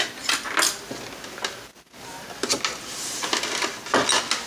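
Clicks, knocks and light scrapes of a radio cabinet being handled and turned on a workbench, with a louder knock about four seconds in.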